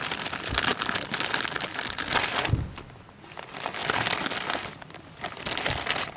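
Plastic Ziploc zip-top bag crinkling as hands take garlic and ginger out and fold the bag, in three bouts of rustling with short pauses between.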